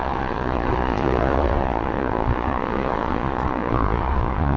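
Steady rush of wind over the microphone of a camera on a road bike moving at speed, with a low rumble underneath.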